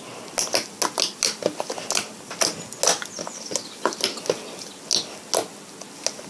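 Hands squeezing and stretching homemade butter slime made from glue, shaving foam and toilet paper, giving off a quick, irregular run of sharp clicking pops.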